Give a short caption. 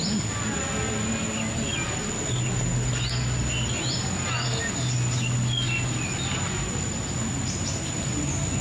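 Birds chirping here and there in short calls over a steady high-pitched insect drone.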